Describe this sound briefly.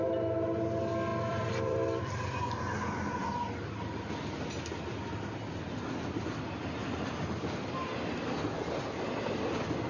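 Diesel locomotive horn sounding several blasts.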